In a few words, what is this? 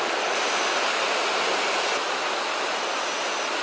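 ambience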